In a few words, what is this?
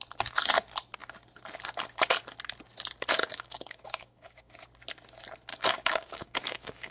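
foil wrapper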